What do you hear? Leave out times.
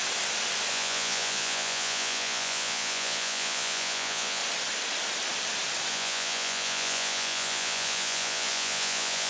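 Heavy rain pouring steadily onto a flooded street and the roofs around it, a dense even hiss.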